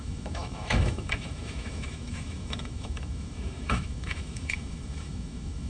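A few sharp clicks, the loudest about half a second in and another about three and a half seconds in: a small screwdriver prying the wires' push-on connectors off the terminals of a plastic refrigerator door light switch.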